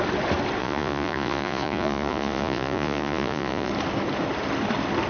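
Boat under way on open water: a steady rush of wind and water with a faint low hum.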